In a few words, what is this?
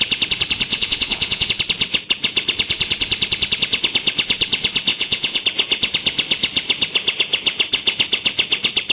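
crested jay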